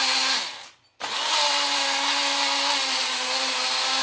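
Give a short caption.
Small JML personal blender motor running in pulses, grinding pesto fine.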